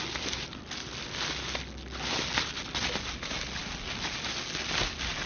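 Plastic bubble wrap crinkling and rustling in irregular bursts as it is handled and unwrapped by hand.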